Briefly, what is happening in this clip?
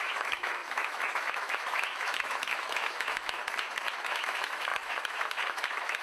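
Audience applauding steadily.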